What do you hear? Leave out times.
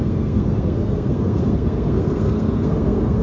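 Steady cabin noise inside an Embraer E170 jet in flight, heard from a seat over the wing: the even drone of its wing-mounted GE CF34 turbofans mixed with rushing airflow, with a faint low hum that comes and goes.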